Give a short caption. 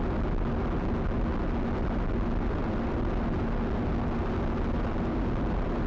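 Steady loud noise of a vehicle on the move, as picked up by a dashcam microphone, with a faint engine hum under it.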